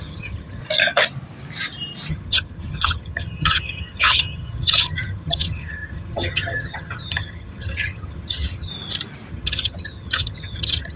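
Small kitchen knife slicing fresh green chillies held in the hand: a faint run of irregular crisp snaps and clicks.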